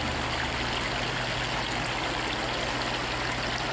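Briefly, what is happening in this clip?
Small stream of water running over a low step in its rocky bed: a steady rush of flowing water.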